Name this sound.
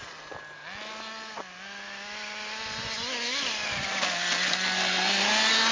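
nitro RC car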